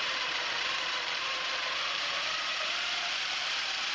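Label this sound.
water pump motor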